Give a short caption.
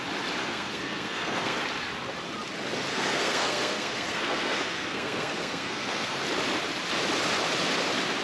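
Sea waves breaking and washing up on a sandy beach.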